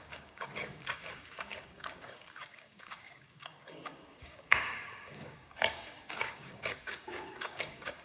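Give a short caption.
Giant panda biting and chewing a raw carrot.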